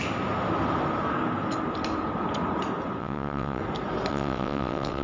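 Steady background rumble with a faint high hum, dotted with small sharp clicks.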